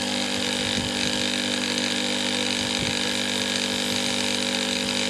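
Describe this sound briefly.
Cut-open hermetic refrigerator compressor running on test after a repair for lost compression.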